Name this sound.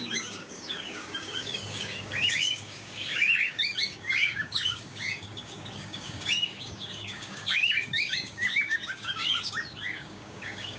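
cockatiel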